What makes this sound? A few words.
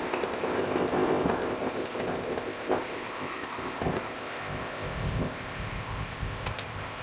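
jet engine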